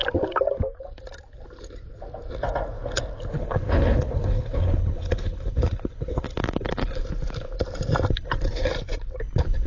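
Water sloshing and gurgling around a person wading through a lake, with a low rumble and scattered knocks and scrapes, many of them from about two and a half seconds in.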